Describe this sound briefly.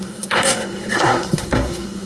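Gutting a small bluefish by hand: wet squelching as the gills and innards are pulled out.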